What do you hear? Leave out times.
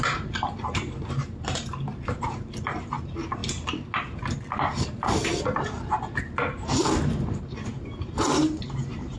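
Close-miked eating sounds from noodles being slurped and chewed.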